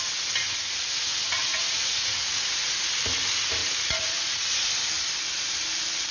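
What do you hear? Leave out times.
Chopped onion, tomato and green chilli sizzling steadily in oil on a dosa tawa while being stirred, with a spatula knocking and scraping on the pan a few times.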